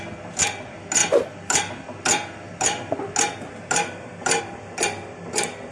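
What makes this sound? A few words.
dough divider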